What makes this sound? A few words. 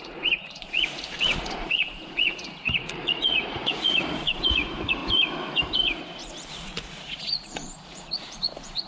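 songbird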